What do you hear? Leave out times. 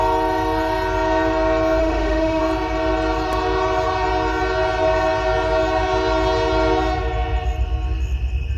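Canadian Pacific locomotive's multi-chime air horn sounding as the train approaches.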